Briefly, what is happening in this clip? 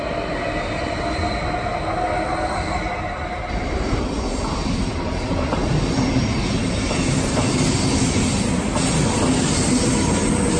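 SBB Stadler KISS (RABe 511) double-deck electric train pulling into the platform on a curve, with wheels squealing and thin whining tones that glide up and down over the rumble of the wheels.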